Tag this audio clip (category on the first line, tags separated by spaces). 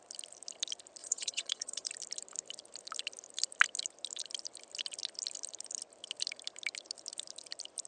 Soundscapes > Nature
creek river stream Water waterstream